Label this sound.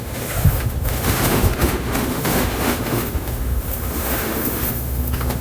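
grass clippings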